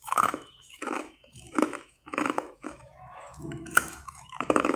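Hard ice being crunched and chewed between the teeth, a sharp crunch about every three quarters of a second.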